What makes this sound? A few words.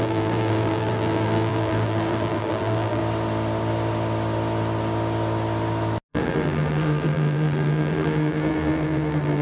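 boat motor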